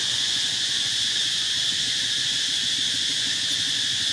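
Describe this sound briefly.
Steady chorus of insects, a constant high-pitched buzzing drone without a break.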